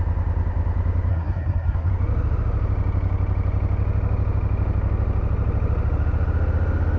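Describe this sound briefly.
Honda Africa Twin parallel-twin engine running steadily at low revs, a deep, even rumble.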